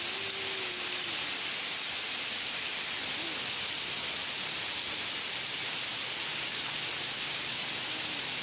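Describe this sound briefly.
Heavy rain pouring steadily onto a waterlogged yard and puddles, a constant even hiss and splash.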